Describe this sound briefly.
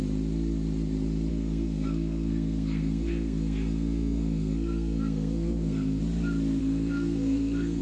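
Kawasaki Z1000's inline-four engine idling steadily through an Orion slip-on muffler fitted to the stock header, with the catalytic converter cut out of the pipe.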